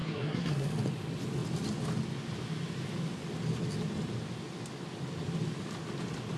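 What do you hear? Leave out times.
Steady low rumble of a car driving on a wet road, heard from inside the cabin: tyre and engine noise.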